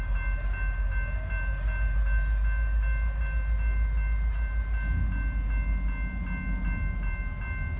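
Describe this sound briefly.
Diesel locomotive's multi-chime air horn blowing long, long, short, long, the grade-crossing signal, over the engine's low rumble. The last blast is the longest; after it the engine keeps running with a faint steady whine.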